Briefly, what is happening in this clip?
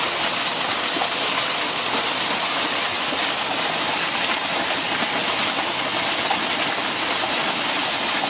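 Pea-sized hail and heavy rain pouring down on trees, ground and yard, a loud steady hiss.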